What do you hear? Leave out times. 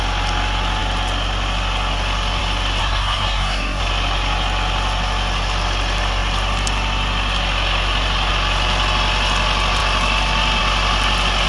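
Lamborghini 874-90 Turbo tractor's diesel engine running steadily under load while pulling a reversible plough through the soil.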